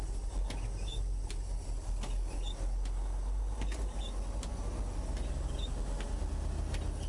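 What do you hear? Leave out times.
Semi truck's diesel engine running while driving, heard from inside the cab.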